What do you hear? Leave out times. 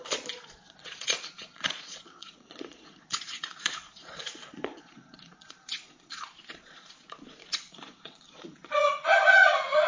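Close-up eating sounds: crunching, biting and chewing on boiled chicken pieces and bones, with many short wet mouth clicks.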